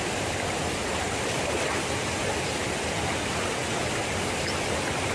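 Steady rush of water spilling over a small concrete weir, an even running-water noise.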